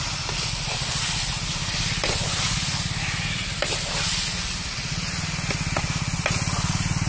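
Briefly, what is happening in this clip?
Steady low rumble and hiss in the open air.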